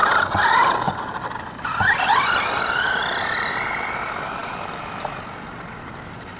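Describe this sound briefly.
Losi XXX-T electric RC truck's motor and drivetrain whining as it accelerates hard: a loud wavering whine.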